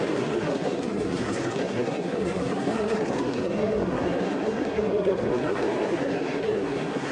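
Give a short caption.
Freight train cars rolling past at track speed: a loud, steady rumble and rattle of steel wheels on the rails, with the clickety-clack of wheel sets crossing rail joints.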